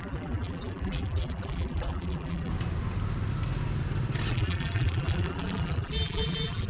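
Steady low rumble of motorbike engines and street traffic, with sharp metallic clicks of tongs against a wire grill rack.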